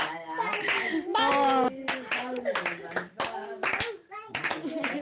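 Several people clapping their hands, quick and uneven, with voices calling out over the claps.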